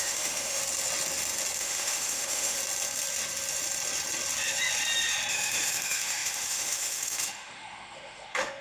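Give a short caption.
Stick arc welding with an INGCO inverter welder: two short arc strikes.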